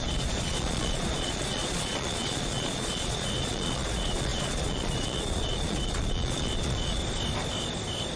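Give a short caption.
Crickets chirping in a steady, evenly pulsed night chorus over a low rumble that swells and fades.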